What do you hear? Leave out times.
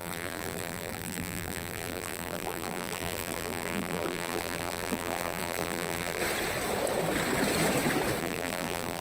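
Black Sea waves washing onto the shore.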